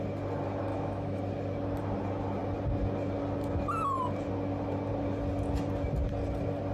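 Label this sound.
monkey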